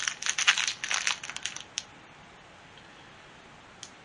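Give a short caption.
Clear plastic bag crinkling as the plush toy sealed inside it is handled.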